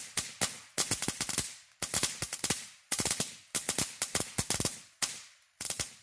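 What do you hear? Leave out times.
Dominator Fireworks Crazy Cracklers firework going off, a dense, rapid run of loud sharp cracks and bangs with a few brief lulls.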